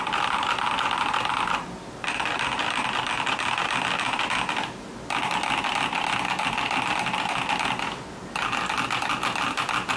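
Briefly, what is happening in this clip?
Typing on a KBD75 V3 75% mechanical keyboard fitted with Boba U4T tactile switches, lubed and filmed, with case and plate foam: rapid keystrokes in five runs separated by short pauses.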